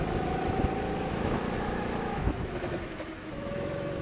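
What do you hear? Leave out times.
Go-kart engine heard from on board the kart.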